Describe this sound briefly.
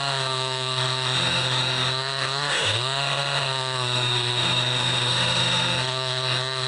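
Two-stroke petrol chainsaw running at high revs, bucking a felled tree trunk.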